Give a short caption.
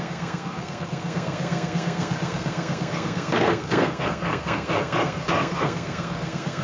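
Hydraulic shop press running with a steady hum from its pump while pressing a leaf-spring bushing.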